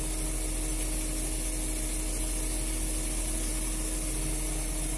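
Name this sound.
boat engine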